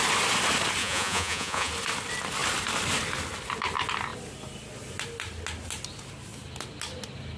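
Plastic bubble wrap crinkling and rustling as an action figure is pulled out of its bag, dying away after about four seconds. Then a handful of sharp clicks as the plastic figure is handled.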